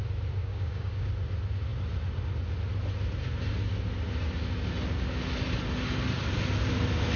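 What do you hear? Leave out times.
TasRail TR-class diesel locomotives hauling a container train past.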